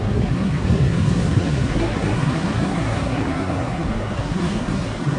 Oileán Chléire, Cape Clear Island, beach on north side. - Sizeable swell and wind with the odd bird passing
Recorded with Zoom H4 and Rycote windshield. There was a sizeable swell pounding the rocks in the distance and the closer lapping of the waves in the sheltered bay nearby.
Knockanamorough, Co. Cork, Ireland